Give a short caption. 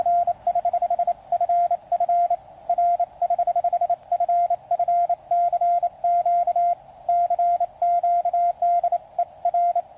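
Morse code (CW) from a QRP Labs QCX-mini CW transceiver: a single beep tone keyed on and off quickly in dots and dashes, spelling out a CQ call.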